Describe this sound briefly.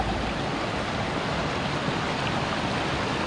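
Rocky mountain river rushing and splashing over boulders in small cascades: a steady, even wash of water noise.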